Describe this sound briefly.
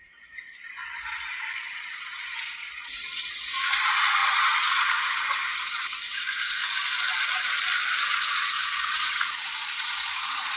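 Banana yogurt batter deep-frying in a pan of hot oil: a steady high sizzle.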